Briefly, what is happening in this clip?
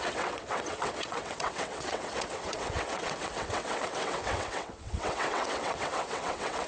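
Single-clove garlic sets rattling and tumbling against a plastic mesh crate as it is shaken to sift them by size.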